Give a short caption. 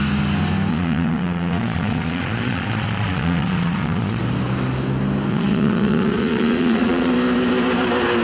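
Peugeot 306 hatchback's engine revving hard and dropping off again and again as it is driven flat out through a twisty track course, with tyres squealing as it slides through the corners.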